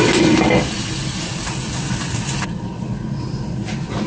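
A glass lid clinks onto a pot, then the rice inside sizzles softly as the last of its cooking water boils off, a sign the pulao is nearly dry and ready for its low-flame steaming (dum). The sizzle drops quieter about half a second in.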